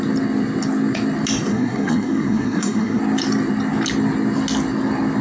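Someone chewing coffee-dunked pandesal, with short wet mouth clicks every half second to a second, over a steady low hum.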